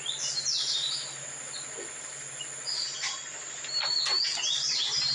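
Small birds chirping in short, high, downward-sliding calls, a few times in the pause. A few light clicks and rustles come from sheets of paper being handled.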